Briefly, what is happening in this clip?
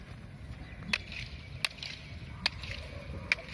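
Silambam fighting staffs clacking against each other in sparring.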